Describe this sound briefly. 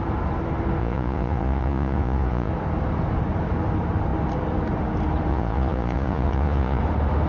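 Boeing 747-400 freighter on final approach with its gear down.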